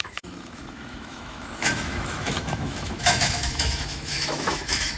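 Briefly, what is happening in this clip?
Dirt bikes being handled onto a pickup bed by hand, with a bike rolled up a metal loading ramp: knocks, clunks and rattles of wheels and frames on the ramp and truck bed.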